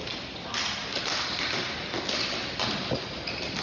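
Ball hockey play: sticks and the ball tapping and clicking on the rink surface, in an irregular run of sharp taps, with a louder crack about three seconds in.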